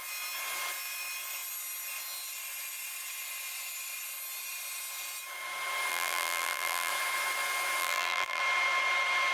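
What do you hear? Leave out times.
A few faint clicks.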